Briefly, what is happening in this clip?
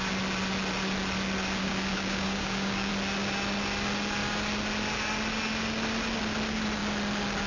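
Enduro laydown kart's two 100cc two-stroke engines running at high revs in a race, a loud steady drone. The pitch sags and comes back a few times.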